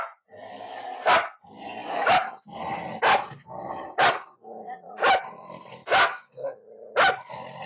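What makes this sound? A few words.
dog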